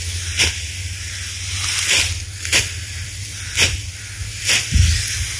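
Short dry rustling noises, about one a second and irregularly spaced, over a steady low wind rumble on the microphone, with a dull thump near the end.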